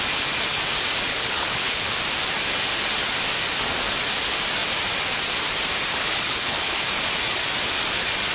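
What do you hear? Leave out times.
Loud, steady static hiss, spread evenly from low to high pitches, that drowns out any other sound: white noise on the audio track.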